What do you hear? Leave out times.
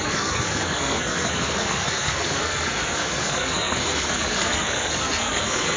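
Hailstorm.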